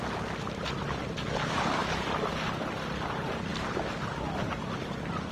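Steady wind noise on the microphone over the wash of waves on the shore.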